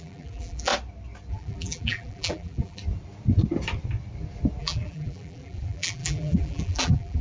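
Scattered clicks and taps from a homemade PVC-pipe toy gun that fires rubber bands, being handled and loaded with rubber bands, the sharpest click about a second in and another near the end.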